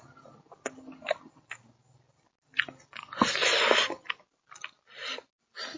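Chewing and mouth smacks of a man eating smoked pork and rice, in scattered small clicks, with a louder stretch of noisy chewing about three and a half seconds in.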